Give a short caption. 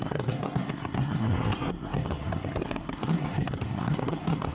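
Fireworks going off in a dense, unbroken barrage of bangs and crackling, with no lull.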